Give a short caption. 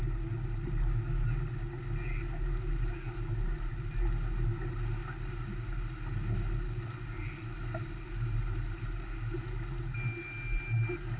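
Steady low rush of wind and water as an Olson 25 sailboat sails through chop, with a few sharp knocks.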